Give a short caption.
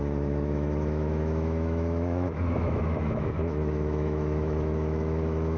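Kawasaki Z900's inline-four engine under way through a Zard full exhaust system, revving up through the gears.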